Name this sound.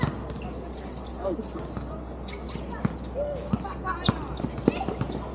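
basketball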